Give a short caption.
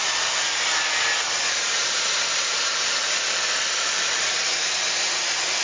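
Electric angle grinder with its disc grinding into a block of monkeypod wood, a steady loud grinding noise with the motor's whine wavering in pitch.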